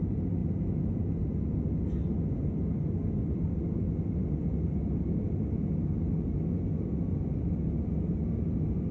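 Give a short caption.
Jet airliner cabin noise during the climb after takeoff: a steady, loud rumble of the engines and rushing air heard from a window seat over the wing.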